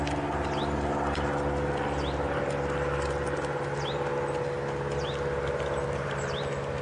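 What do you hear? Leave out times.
A steady engine drone with an even stack of tones.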